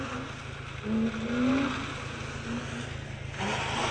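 Car engine revving in short repeated rising sweeps over a low rumble as the car is driven hard. About three and a half seconds in, a broad hiss of tyres skidding on the pavement joins it.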